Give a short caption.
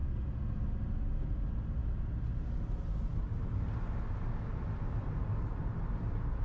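VW T4 camper van driving, heard from inside the cab: a steady low rumble of engine and tyre noise.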